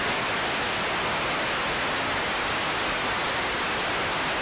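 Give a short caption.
Television static: a loud, steady hiss of white noise spread evenly from low to high pitches.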